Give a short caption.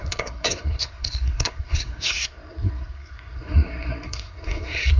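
Footsteps crunching on dry, stony dirt and gravel.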